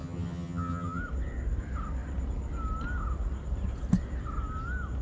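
A bird calling repeatedly, every second or two: a short note followed by a wavering whistle. Under it runs a steady low rumble, and there is one sharp knock about four seconds in.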